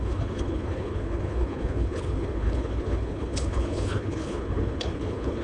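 Eating by hand: fingers squishing rice and prawn curry together, then chewing, with a couple of sharp mouth clicks about three and a half and four and a half seconds in, over a steady low background hum.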